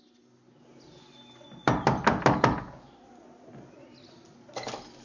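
A rapid run of about five loud knocks in under a second, followed a few seconds later by a single fainter knock, over low room ambience.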